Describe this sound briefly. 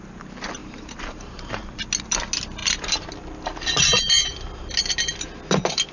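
Scrap metal parts clinking, knocking and scraping as they are handled.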